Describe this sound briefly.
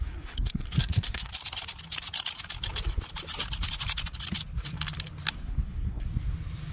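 Hand tools working spark plugs into an engine's plug wells: a spark plug socket and extension knock and click in the wells.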